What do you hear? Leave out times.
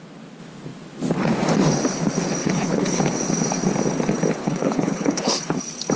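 Close handling noise.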